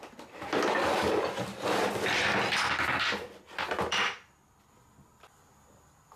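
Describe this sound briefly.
Cardboard box handled and opened with small rustles and clicks.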